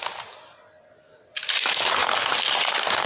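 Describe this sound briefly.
Small stones rattling and clattering as they pour out of a bait-boat hopper into a plastic crate and are handled. The sound comes in irregular noisy bursts.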